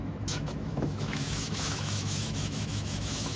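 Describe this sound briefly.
Hand-sanding wood: abrasive paper, and later a sanding sponge, rubbed back and forth over a wooden cabinet panel in quick, even strokes, with two short pauses.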